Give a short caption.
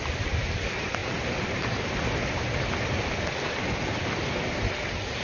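Steady rain falling, an even hiss with a few faint scattered ticks.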